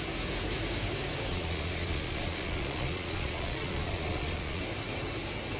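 SASE PDG-5000 planetary diamond floor grinder running steadily as it grinds a concrete slab: a continuous, even grinding noise over a low hum.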